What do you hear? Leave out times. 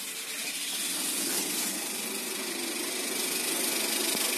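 A series of sharp knocks and bumps.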